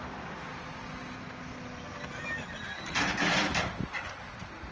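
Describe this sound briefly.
Front-loader garbage truck lifting a dumpster over its cab and dumping it into the hopper, the engine running up to drive the lift hydraulics.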